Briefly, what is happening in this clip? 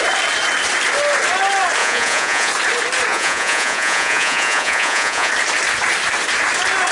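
Live audience applauding steadily.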